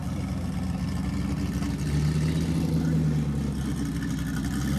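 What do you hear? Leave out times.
Turbocharged Ford V8 drag car engine idling with a lumpy note, its pitch stepping up and back down a few times as it is revved lightly.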